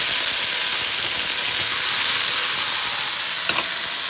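Chicken pieces sizzling in hot oil in a frying pan, a steady frying hiss. Near the end there are two sharp knocks, the second the louder.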